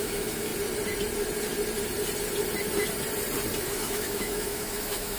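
Yamada Dobby A-30H 30-ton high-speed stamping press running, a steady mechanical hum with a hiss over it.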